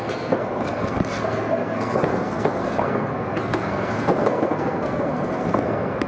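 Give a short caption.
Several paintball markers firing rapid strings of shots at once, a dense, continuous popping.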